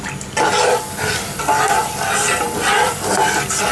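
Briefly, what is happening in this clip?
Wooden spatula stirring milk and butter in a non-stick saucepan: scraping and swishing, with sharp taps of the spatula against the pan.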